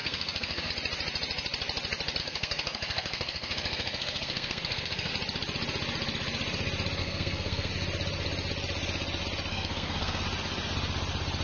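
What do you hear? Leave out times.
Stationary engine that drives a bandsaw mill, running steadily with a low hum.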